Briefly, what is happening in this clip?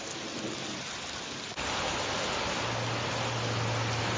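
Heavy rain falling, a steady hiss of water noise heard across several clips.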